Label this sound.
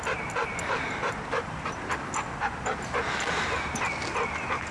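dog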